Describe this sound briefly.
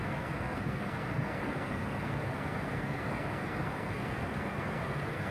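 Steady road noise heard inside a car driving at speed: engine drone with tyre and wind noise.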